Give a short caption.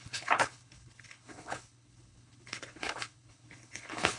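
Pages of a large, heavy book being turned: a series of short paper rustles and crinkles.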